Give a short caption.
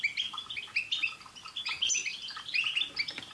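Several European goldfinches singing together: dense, continuous rapid twittering.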